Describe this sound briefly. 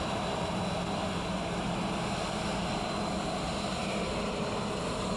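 Boeing 737-800's CFM56-7B turbofan engines running at taxi power as the airliner taxis past: a steady jet whine over a rumble, holding several pitches at once.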